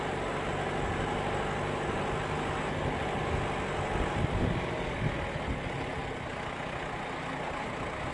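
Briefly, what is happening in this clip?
Farm tractor's diesel engine running steadily as it drives.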